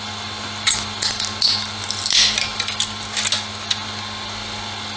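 A 3D-printed PLA part being twisted and pulled off a 3D printer's build plate: a series of short clicks and small scrapes of plastic against the bed from about a second in until about four seconds in, over a steady low hum.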